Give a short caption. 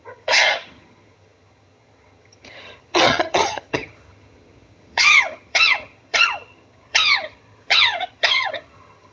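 Indian ringneck parakeet giving short, sharp calls in quick bursts of two to seven, each call falling in pitch.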